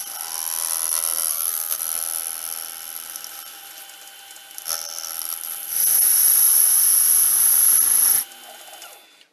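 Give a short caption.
Metal lathe turning an aluminium pulley while a boring tool cuts inside its bore, opening out the pressed-in bush. A high hissing cutting noise rides over the lathe's steady whine.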